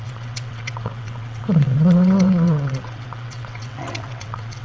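Mother cat eating wet canned food from a metal bowl, with small wet clicks of chewing and lapping, over a steady low hum. About two seconds in comes one low, drawn-out cat call, a little over a second long, that rises and then falls in pitch.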